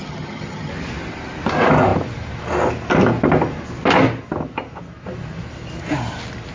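Several metal clunks and scrapes from brake parts and tools being handled, with the loudest about two, three and four seconds in.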